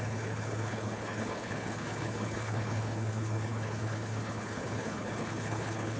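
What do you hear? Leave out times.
Steady drone of a small propeller plane in level flight, heard inside the cabin: a constant low engine and propeller hum over an even rush of air.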